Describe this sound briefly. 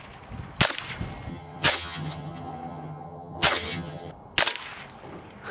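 Rifle shots fired down range.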